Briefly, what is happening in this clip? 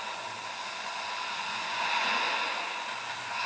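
Ice hockey rink ambience: a steady hiss and hum, with four brief swells of louder noise that rise and fade.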